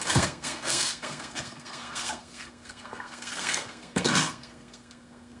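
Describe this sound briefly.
Foam packing corners being pulled off a boxed dishwasher and set down: scattered knocks and rubbing scrapes, with a faint steady hum underneath.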